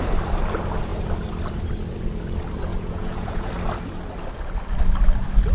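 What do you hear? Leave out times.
Wind rumbling on the microphone over lapping water, while a small spinning reel is cranked to retrieve a cast micro jig on an ultralight rod.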